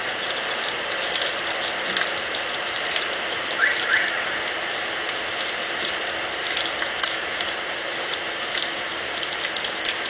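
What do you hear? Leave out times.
Light rain pattering and dripping: a steady soft hiss scattered with small ticks.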